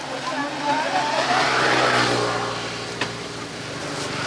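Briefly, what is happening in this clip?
A motor vehicle passing by.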